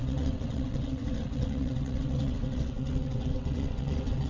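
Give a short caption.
1968 Chevrolet Camaro SS's 454 big-block V8 running steadily through its exhaust.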